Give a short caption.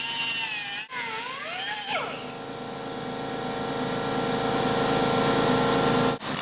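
Air-powered cut-off wheel (whizzy wheel) whining as it cuts into the steel race of a Chrysler 9.25 differential side bearing.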